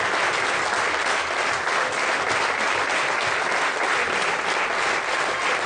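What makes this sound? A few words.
audience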